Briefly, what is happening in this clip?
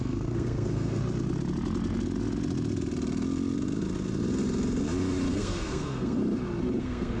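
Dirt bike engine running hard while being ridden, its pitch rising and falling repeatedly as the throttle is opened and closed and the gears change.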